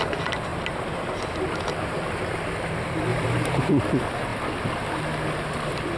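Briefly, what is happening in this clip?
Steady wash of shallow flood water as an SUV wades slowly through it, with a faint low hum.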